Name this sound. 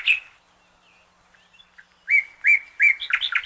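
songbird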